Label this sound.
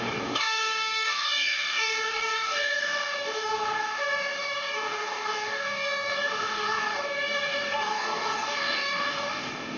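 fire engine siren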